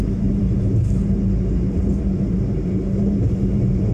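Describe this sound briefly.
LVT/S diesel railcar running, heard from inside: a steady low rumble of engine and running gear.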